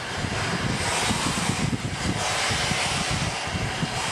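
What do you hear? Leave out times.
Narrow-gauge steam train moving slowly past, its wheels clattering over rail joints and squealing on the curves. Steam hisses more strongly in the later part.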